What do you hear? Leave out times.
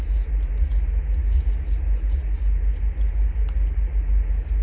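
Steady low rumble.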